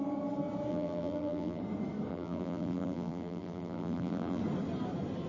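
A train running on the rails with a steady, loud rumble. A few steady tones over it fade out about two seconds in. It cuts off suddenly near the end, where a voice takes over.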